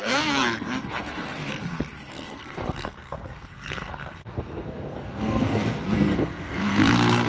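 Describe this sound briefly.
450-class motocross bikes racing, their engines revving up and down repeatedly as riders work the throttle.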